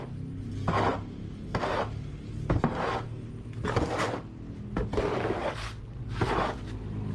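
Long-handled metal shovel scraping and turning a dry mix of coconut meal, broken rice and rice bran in a large plastic tub, in repeated strokes roughly one a second.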